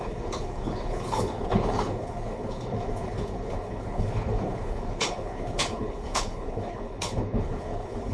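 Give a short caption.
Amtrak Vermonter passenger train running on the track, heard from inside the rear of the last car. A steady rumble of wheels on rail is broken by irregular sharp clicks.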